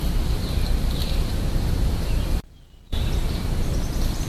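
Steady low rumble and hiss of outdoor ambience picked up by a Bushnell trail camera, with a few faint, short bird chirps. It drops out for about half a second a little past halfway, where one camera clip ends and the next begins.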